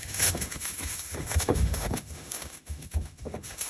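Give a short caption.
Hoofbeats of a ridden Tennessee Walking Horse mare walking on grass: soft, irregular thuds and knocks.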